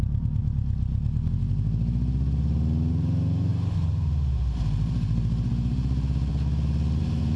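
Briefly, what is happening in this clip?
Exhaust note of a 2005 Subaru WRX's turbocharged flat-four through a Gimmick Motorsports V3 catback exhaust, heard from under the rear of the car.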